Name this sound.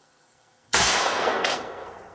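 gunshot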